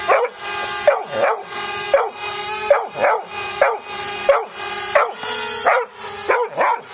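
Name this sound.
drone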